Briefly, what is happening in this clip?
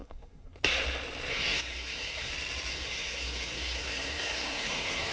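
DeWalt power drill boring a small pilot hole through a plywood former.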